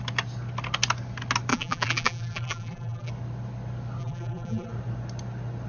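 Typing on a computer keyboard: a quick run of key clicks for about two seconds, then two more clicks near the end as the Images tab is selected, over a steady low hum.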